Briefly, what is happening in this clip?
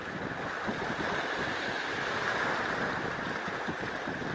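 Small waves washing in over shoreline boulders, a steady wash of water with small splashes breaking against the rocks now and then.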